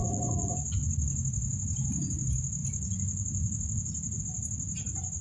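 Steady high-pitched insect trill over a faint low rumble, with a few soft clicks.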